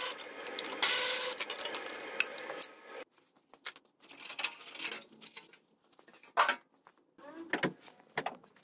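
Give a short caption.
Workshop noise from stripping a crash-damaged car's front end.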